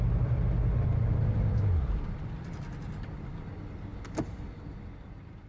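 Car engine rumble from a soundtrack, loud for about two seconds and then slowly fading. Two sharp clicks come through, one about four seconds in and one just before the end.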